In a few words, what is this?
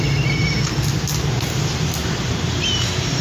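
cat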